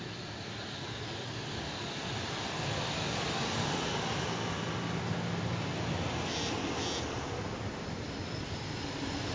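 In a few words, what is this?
train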